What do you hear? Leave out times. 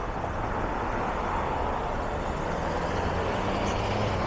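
Street traffic: a steady road hum.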